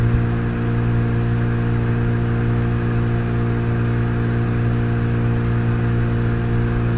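Mikatsu 9.9 hp outboard motor running at a steady speed as it pushes an inflatable PVC boat along, an even low hum over a light hiss.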